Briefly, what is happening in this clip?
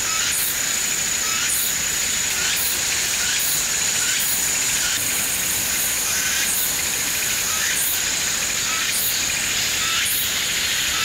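Chorus of insects.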